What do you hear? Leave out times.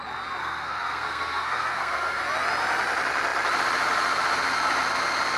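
Cordless drill boring a hole through a plastic tail light housing.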